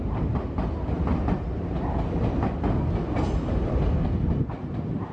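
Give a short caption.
Nankai stainless-steel electric commuter train running past over points and rail joints, its wheels clacking steadily under a continuous rumble.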